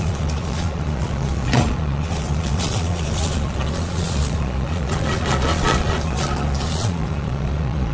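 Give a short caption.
A steady low hum runs underneath.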